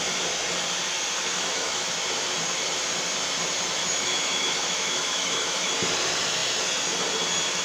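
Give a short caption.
Handheld electric mixer with twin beaters whipping meringue (egg whites with icing sugar) in a plastic bowl, running steadily with a high motor whine, beating toward stiff peaks.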